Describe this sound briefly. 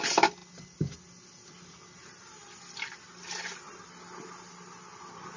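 Water sloshing and dripping as a rag is dipped and wrung in a bucket and rubbed over a tiled floor.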